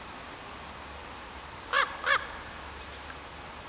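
A large black crow-family bird flying overhead gives two short calls, each rising and falling in pitch, about a third of a second apart and about two seconds in.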